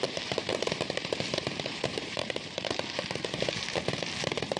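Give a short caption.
Fireworks finale barrage: aerial shells banging and crackling in rapid, almost continuous succession, with the spraying of ground fountains.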